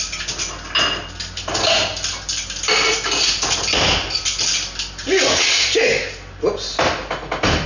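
Cocktail shaker with ice and a creamy Ramos Gin Fizz mix being shaken in uneven strokes, the ice clacking inside at irregular intervals. A voice is heard briefly in between.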